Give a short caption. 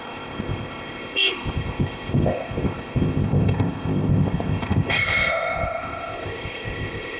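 Diesel engine of a Zoomlion truck-mounted crane running steadily.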